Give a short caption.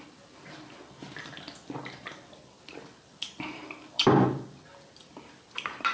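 A person eating and drinking.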